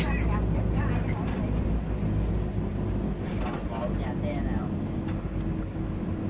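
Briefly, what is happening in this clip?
Inside the cabin of a moving coach bus: a steady low engine drone with road noise.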